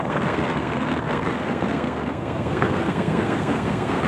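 Steady wind rushing over the microphone of a camera travelling along a road, with vehicle and road noise underneath.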